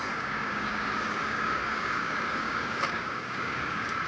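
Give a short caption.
Steady rush of river water churning through rapids below a dam.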